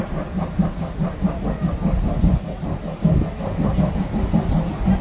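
A train running on the rails: a steady low drone with irregular clatter.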